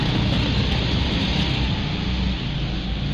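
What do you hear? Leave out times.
Several go-kart engines running as the karts lap an indoor track, swelling louder each time a kart passes close by and easing off between passes.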